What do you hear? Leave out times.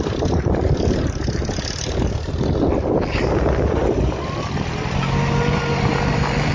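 Diesel farm tractor engine running steadily.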